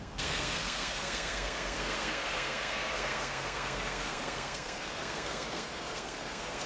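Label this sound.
rain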